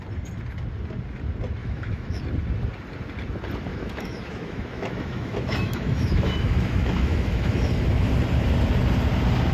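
Railroad passenger car and cabooses rolling past on the track: a steady wheel rumble with scattered clicks from the wheels over the rails, growing louder as the last cars draw near.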